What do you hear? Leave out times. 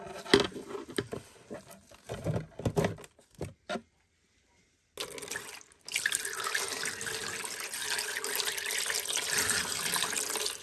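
Liquid splashing and sloshing in a tub around a rusty forged hammer head, with some handling knocks.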